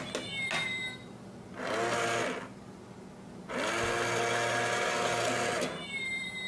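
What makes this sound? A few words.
small motor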